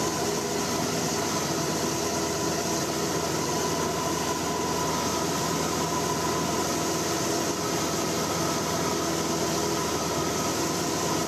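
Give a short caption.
Cessna 172 Skyhawk's engine and propeller in steady level flight, heard from inside the cabin: a loud, even drone with rushing air noise.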